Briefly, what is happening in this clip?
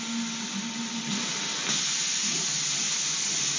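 Homebuilt CNC plasma table at work: the plasma torch hisses loudly.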